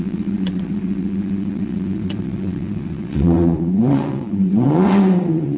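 Toyota GR Yaris three-cylinder turbo engine with a newly fitted aftermarket exhaust idling steadily, then revved three times in quick succession about three seconds in, the last rev held longest, before settling back to idle. Heard from inside the cabin.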